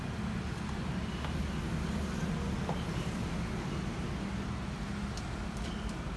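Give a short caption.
Steady road traffic noise: a low engine rumble from passing cars and motorbikes, with a few faint light clicks.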